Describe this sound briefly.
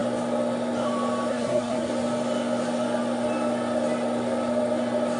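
Electric potter's wheel motor running at a steady speed with a constant hum while a vase is thrown, plus faint sounds of wet clay being worked.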